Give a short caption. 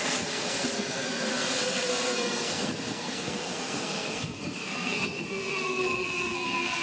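Odakyu 5000 series electric commuter train running along the platform and slowing, its wheels rumbling and knocking over the rail joints. The traction motor whine falls steadily in pitch as the train brakes.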